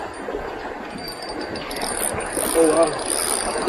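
Low, steady background of flowing creek water, with a brief faint voice about three quarters of the way through.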